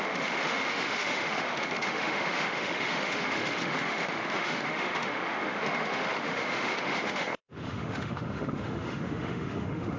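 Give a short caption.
Steady wind and road noise on a moving two-wheeler.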